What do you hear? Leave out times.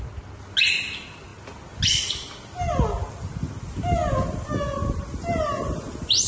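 Baby macaque monkeys calling: a run of short falling squeaks and coos, with a few brief, sharp high squeals mixed in.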